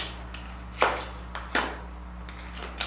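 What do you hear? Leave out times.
Makeup packaging handled close to the microphone: a series of irregular sharp clicks and taps with brief rustles as a concealer tube is opened and worked.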